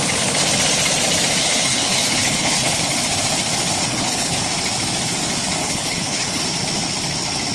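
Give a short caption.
A 7¼-inch gauge live steam locomotive running past with its riding cars: steam exhaust and hiss together with the wheels on the rails.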